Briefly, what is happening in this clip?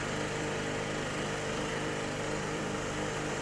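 Pressure washer running steadily, its motor droning under the hiss of the high-pressure spray washing a marble statue.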